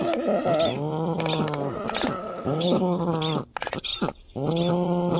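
Black stork calling: a series of drawn-out calls, each about a second long, that rise and then fall in pitch, with a few short clicks between them.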